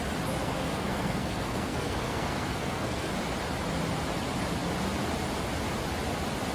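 River rapids: water rushing over rocks in a steady, unbroken rush.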